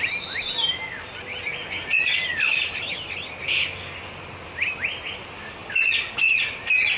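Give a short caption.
Small birds chirping in repeated bursts of short high calls, some as quick gliding whistles, over a faint low hum.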